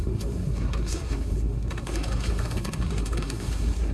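A steady low motor drone runs throughout. Over it, a magnet-fishing magnet on its rope splashes into the river water, with short splashy hiss about halfway through.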